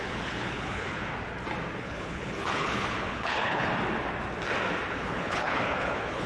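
Ice hockey skates scraping and carving the ice in hissing bursts that surge from about two and a half seconds in, with a couple of sharp knocks.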